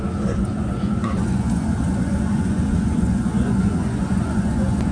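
Restaurant room noise: a steady low rumble with indistinct voices underneath.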